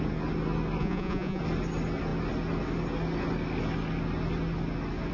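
Competition car-audio subwoofer system playing loud, sustained bass, heard as a steady drone that does not let up.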